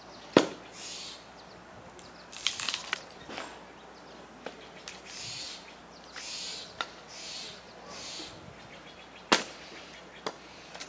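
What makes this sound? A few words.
jay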